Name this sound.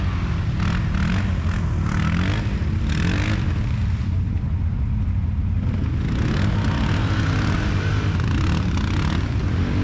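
ATV engine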